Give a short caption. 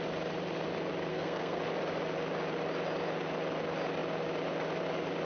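Multirotor drone's motors and propellers humming steadily, a constant drone of several held tones over a rushing haze.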